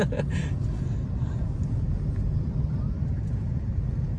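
Steady low rumble of road traffic heard from inside a car cabin: idling engines of the surrounding motorbikes and cars at a jammed intersection. A brief voice sounds right at the start.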